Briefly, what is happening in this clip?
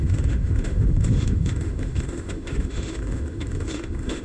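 Wind rushing over a handlebar-mounted microphone and low rumble of tyres on the road while riding.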